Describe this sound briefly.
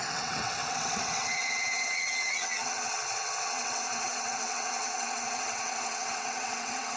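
Sound-fitted model Class 55 Deltic diesel locomotive playing a steady diesel engine drone through its speaker as it runs.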